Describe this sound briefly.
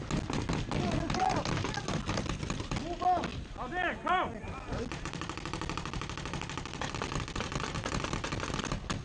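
Paintball markers firing throughout.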